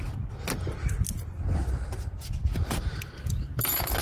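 Scattered small clicks and taps of the plastic scuttle panel trim and its clips being handled and worked loose on a VW Tiguan, with a louder clatter of clicks near the end.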